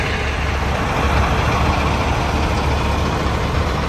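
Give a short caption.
Diesel truck engine, a Cummins X15 in a Peterbilt 389, idling steadily.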